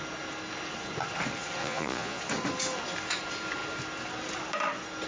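A metal ladle scooping soup from a large stockpot, clinking and knocking against the pot and bowls at irregular moments, loudest about four and a half seconds in, over a steady hum.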